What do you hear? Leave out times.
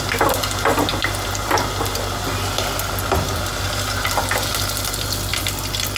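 Hot oil sizzling and crackling around a rolled tortilla (flauta) deep-frying in a small pot.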